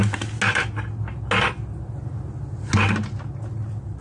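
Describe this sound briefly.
White 5-gallon plastic buckets being handled and fitted into a stacked planter: a handful of hollow plastic knocks.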